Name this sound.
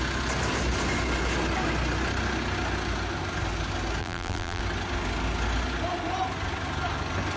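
reversing alarm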